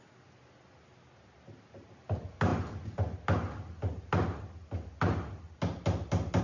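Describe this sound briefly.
Angle grinder cutting into the steel of the car's roof rail at the A-pillar.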